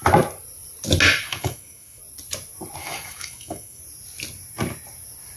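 Two loud knocks about a second apart, then a few lighter taps and clicks: raw chicken pieces being put into an aluminium cooking pot.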